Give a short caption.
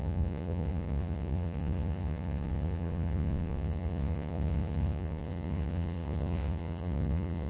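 Passenger train running, heard from inside the carriage: a steady low rumble of wheels on the track.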